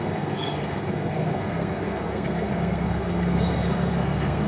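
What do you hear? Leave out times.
Steady road traffic noise from heavy nearby traffic.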